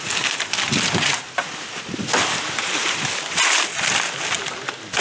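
Dry palm fronds rustling and crackling as they are handled and pressed onto a tiki hut's pole frame, with a few sharp knocks, the clearest about two seconds in and near the end.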